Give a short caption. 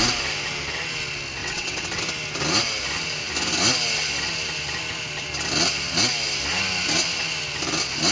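Two-stroke three-wheeler engines idling.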